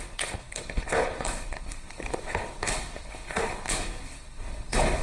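Tarot deck being shuffled by hand, a steady run of light card slaps about three a second, with a louder rustle near the end.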